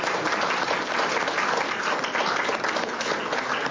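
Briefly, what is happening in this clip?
Audience applauding with many hands clapping.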